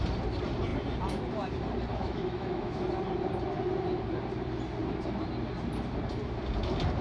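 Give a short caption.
Interior of a moving subway train crossing a bridge: a steady running rumble of wheels on rail, with scattered light clicks.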